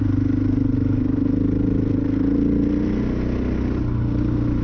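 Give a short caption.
The single-cylinder four-stroke engine of a KTM 500 EXC enduro motorcycle running under load while ridden, its note rising and falling with the throttle.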